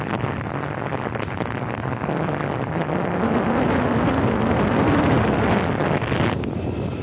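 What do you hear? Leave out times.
Wind rushing over the microphone of a camera carried along an open road at speed, with vehicle and road noise beneath.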